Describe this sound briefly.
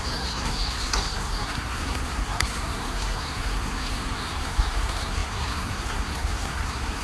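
Outdoor garden ambience: a steady hiss over a low rumble.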